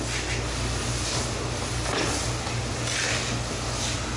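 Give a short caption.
A long-handled broom working over a wet tiled floor in a few short, sharp strokes.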